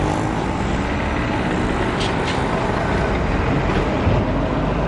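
Indian Railways WAP7 electric locomotive rolling slowly through a station yard: a steady low rumble of the locomotive and its wheels on the track, with two brief high ticks about two seconds in.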